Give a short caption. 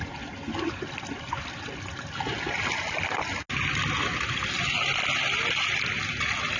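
Water splashing and sloshing in a shallow mud-walled trap pit as small puti barbs are scooped out by hand into a basket.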